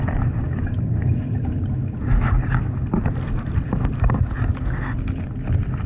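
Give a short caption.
Muffled underwater sound through a camera housing: a steady low rumble of water moving around the camera, broken by a few sharp knocks and clicks.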